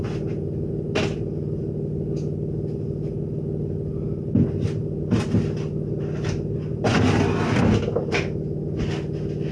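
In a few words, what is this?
spoon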